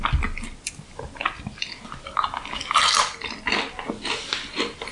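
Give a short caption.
Biting into and chewing crisp, flaky baked puff-pastry cheese twists: crackly crunching.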